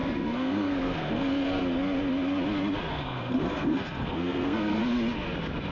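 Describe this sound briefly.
Off-road racing motorcycle engine revving hard, its pitch rising and falling quickly with the throttle.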